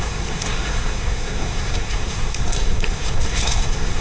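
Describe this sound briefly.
Scattered small clicks and taps of a camera body and small plastic parts being handled, as the rubber eyecup is fitted to the viewfinder.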